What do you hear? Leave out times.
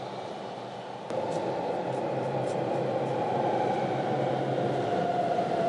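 Keihan 13000 series electric train running into a station platform, with the rumble of wheels on rail and a faint whine from its motors.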